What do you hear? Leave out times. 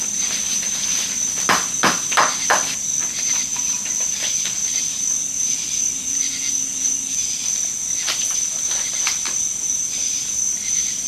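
Plaster investment mold being broken away by hand from an aluminum mushroom casting.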